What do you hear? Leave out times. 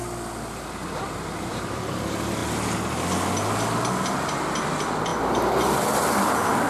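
Cars driving over the level crossing close by.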